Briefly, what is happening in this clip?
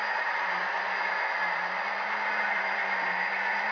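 Model freight train of covered hopper cars rolling steadily past on the layout's track, a continuous rumble of wheels on rail with a faint wavering hum underneath.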